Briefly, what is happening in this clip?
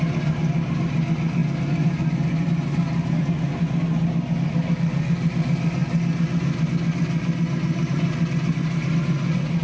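1967 Camaro SS's 350 small-block V8 idling steadily.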